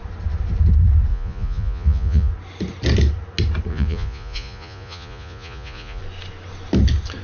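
Handling noise and irregular small clicks and taps of a spinning-reel spool and small tools being worked on a bench, with two sharper knocks, one about a third of the way in and one near the end.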